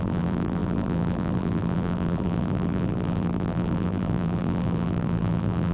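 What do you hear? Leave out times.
Kerala festival fireworks (vedikkettu) going off in a dense, unbroken barrage, the explosions merging into one loud continuous rumble with no single bang standing out.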